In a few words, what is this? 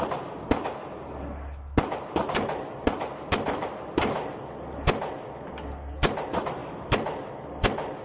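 pistol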